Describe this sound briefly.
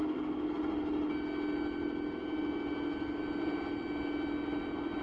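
Robinson R44 Raven I helicopter's steady engine and rotor drone in the cabin.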